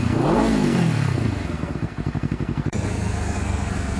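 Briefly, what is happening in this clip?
Honda CBR250RR motorcycle engine.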